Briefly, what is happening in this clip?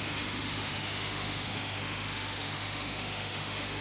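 Water jetting from an inlet pipe into a koi holding tank, with a steady rushing and splashing at the surface.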